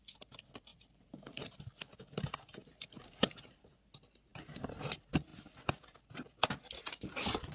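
A plastic box cutter slicing packing tape on a cardboard box, then the box being opened and the bubble-wrap packing inside handled: a run of small scratches, clicks and crinkles that gets busier about four and a half seconds in.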